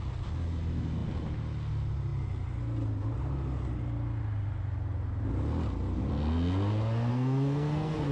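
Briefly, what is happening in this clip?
SMC Barossa 250 quad's 250 cc twin-cylinder engine running as the quad is ridden, heard from on board.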